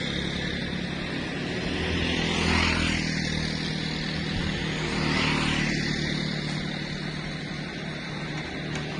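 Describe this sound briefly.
Road traffic, motorcycles and cars, passing one after another: several pass-bys, each swelling and fading, over a steady traffic rumble.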